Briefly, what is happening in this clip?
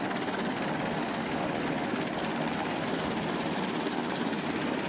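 UH-60 Black Hawk helicopter running at close range: a steady, rapid chop from the main rotor over the drone of its twin turboshaft engines.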